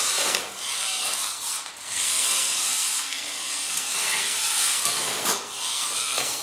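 Electric gear motors of several FTC competition robots whirring as the robots drive and lift their arms, a steady motor noise with a brief dip about two seconds in.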